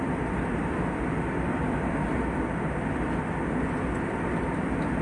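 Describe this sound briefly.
Steady airliner cabin noise at cruise: the even rush of airflow and jet engines heard from inside the cabin, with no change throughout.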